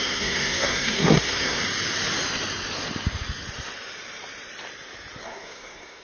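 Blackbox purple smoke flare hissing steadily as it pours out smoke, the hiss dying away over the second half. A short knock about a second in.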